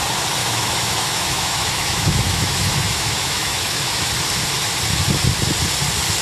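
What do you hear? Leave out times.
Chedoke Falls, a thin waterfall spilling down a rock face, making a steady rush of falling and splashing water, with irregular low rumbles underneath.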